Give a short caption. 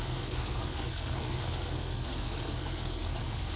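Kubota DC-70 Pro combine harvester running steadily under load as it cuts rice lodged flat to the ground: a dense, constant machine noise from its diesel engine and header, with a strong low hum.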